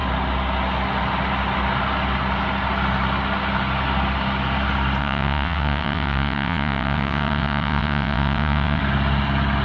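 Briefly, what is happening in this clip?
Single-engine light aircraft's piston engine and propeller running at a steady pitch, getting steadily louder.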